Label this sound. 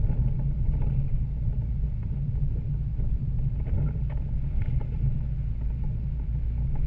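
SUV engine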